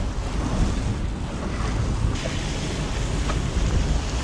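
Pressure-washer jet spraying against a sailboat's gel-coated cabin side and deck edge, a steady hiss of water, with wind rumbling on the microphone. A little after halfway the spray hiss gets brighter and louder.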